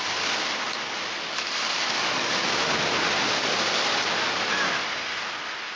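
Sea surf washing onto a pebble beach, a steady rush that swells to its loudest in the middle and then fades, with a few light clicks near the start.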